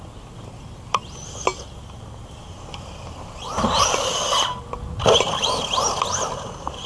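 Arrma Big Rock V3 brushless RC monster truck driving on a dirt track: two sharp clicks early on, then a burst of motor whine with tires spraying dirt about three and a half seconds in. A sharp, loud knock comes about a second later, followed by more short whines and clicks.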